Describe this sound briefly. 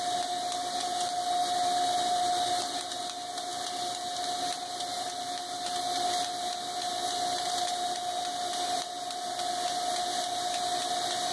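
Koyo KC 300 needle bearing grinder running, a steady whine over a hiss of grinding and coolant.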